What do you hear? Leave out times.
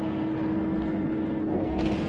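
Military helicopters flying low, with steady rotor and engine noise.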